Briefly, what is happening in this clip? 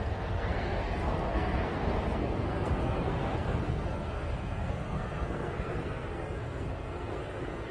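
Boeing 737-800's CFM56-7B turbofan engines at takeoff thrust as the jet rolls, lifts off and climbs away.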